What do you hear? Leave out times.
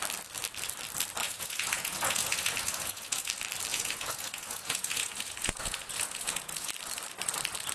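Steady rain falling, a continuous pattering of drops on wet ground and surfaces.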